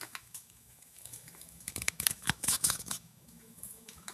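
An irregular run of short, sharp clicks and knocks, densest in the middle.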